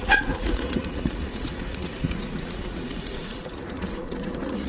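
Mountain bike rolling over a wooden plank boardwalk: a steady rolling rumble with quick rattling clicks as the tyres cross the plank joints.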